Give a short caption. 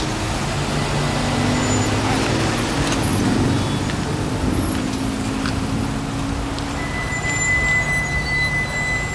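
Cars idling and inching forward in a queue, a steady low engine hum.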